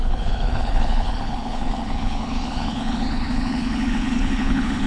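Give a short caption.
Engine of a 1/3-scale Sopwith Pup radio-controlled model biplane.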